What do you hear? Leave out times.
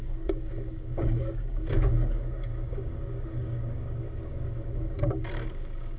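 Steady low rumble of a motorboat engine running at idle, with a few sharp knocks over it.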